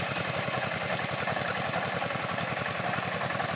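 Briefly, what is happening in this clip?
A walk-behind double-drum vibratory road roller's small engine running steadily at an even speed as the machine rolls over loose crushed stone.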